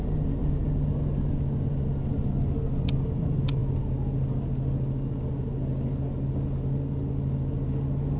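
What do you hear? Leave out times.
Orion VII NG diesel-electric hybrid transit bus running, heard from inside the cabin.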